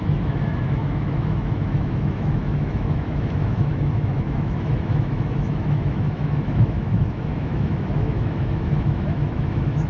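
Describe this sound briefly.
Steady low rumble and hum inside a jet airliner's cabin as it taxis after landing: engines at idle and wheels rolling on the taxiway.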